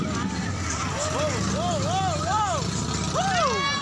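Busy city street: a steady low traffic rumble with voices from the crowd, people talking and calling out close by, one loud call near the end.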